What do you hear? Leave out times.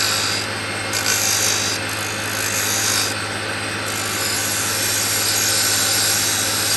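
Wood lathe running with a steady motor hum while a hand-held turning tool cuts the spinning magnolia wine-bottle blank at the neck bead, making a scraping, hissing cut.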